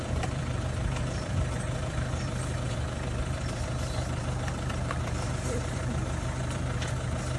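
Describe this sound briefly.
A vehicle engine idling steadily, a low hum that runs throughout, with scattered small clicks over it.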